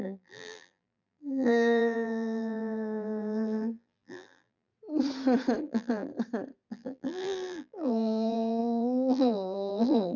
Speech > Solo speech
This is Dr Yemisi Ekor imitating an older child crying. Recorded in a room with minimal background sound on my iPhone 12, no processing. We use this sound to enhance realism of healthcare simulations. First used University of Ghana Medical Centre MTSC for SimPACT May 2025.